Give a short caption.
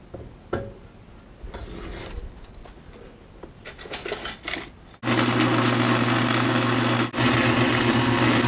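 Flux-core wire welder welding a steel boat stand.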